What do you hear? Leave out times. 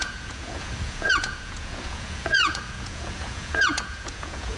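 A homemade clutch-feel assembly (concentric slave cylinder under Belleville disc springs) squeaking as the clutch pedal is pumped.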